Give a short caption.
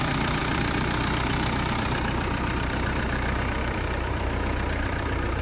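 Massey Ferguson 65 tractor engine running steadily.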